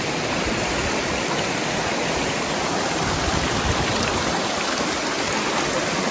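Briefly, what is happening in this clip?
Steady rush of a waterfall and the stream below it, water pouring and splashing over rocks.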